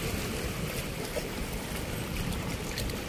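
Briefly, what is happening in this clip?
Floodwater rushing steadily through a barrage sluice gate, with wind rumbling on the microphone.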